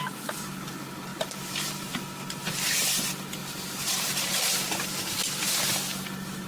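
A Ford F350's 6.4-liter Power Stroke V8 turbo diesel idling steadily, heard from inside the cab, as a low even hum. A few short hissy noises come and go in the middle.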